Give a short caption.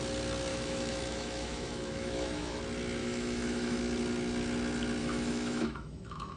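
Breville BES820XL espresso machine's 15-bar pump buzzing while an espresso shot is pulled.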